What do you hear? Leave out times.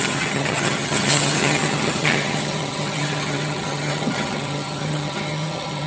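Hydraulic rubber-tile vulcanizing press at work as it closes on the mould: a steady hum from its hydraulic drive under rough mechanical noise.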